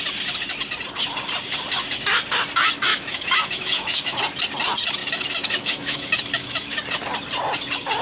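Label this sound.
heron chick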